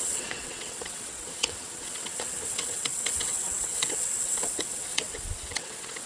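Steady high-pitched chirring of insects, with scattered small clicks and light taps as hands handle the small parts of a disassembled chainsaw.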